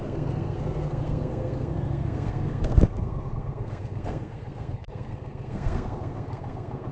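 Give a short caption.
Indian Challenger's liquid-cooled V-twin engine running at low speed as the bike rolls across a steel-grate footbridge.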